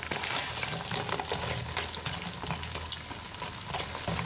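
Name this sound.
deep frying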